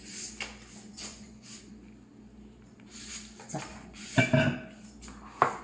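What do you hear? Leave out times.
A metal spoon clinking and scraping in a ceramic bowl as a coarse masala stuffing is stirred, a few scattered sharp clinks.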